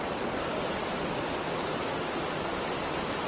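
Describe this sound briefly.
Sea surf washing onto a beach.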